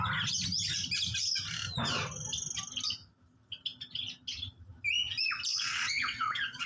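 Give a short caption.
A mixed aviary flock of parakeets, lovebirds, Java sparrows and mynas calling all at once: a dense chorus of chirps, squawks and squeals.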